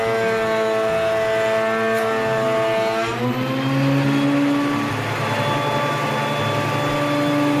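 DeWalt benchtop thickness planer running as a board feeds through: the motor's pitch sags slowly under load for about three seconds, then rises back when the cut ends. The motor then runs steadily without load.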